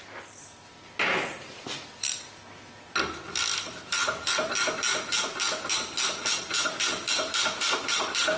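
Ratchet wrench clicking as it is swung back and forth to run a 1-1/16 inch castle nut off a tie rod end, about three strokes a second, after a few separate metal knocks in the first seconds.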